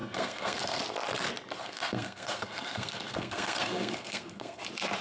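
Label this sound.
plastic wrap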